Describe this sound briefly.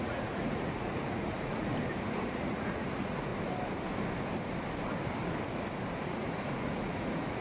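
Brown floodwater flowing across a street, a steady even rush of water.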